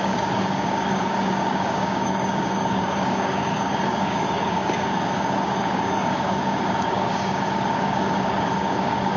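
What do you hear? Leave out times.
A fire engine's engine and pump running steadily at the fire ground, a constant loud drone with an unchanging whine over it.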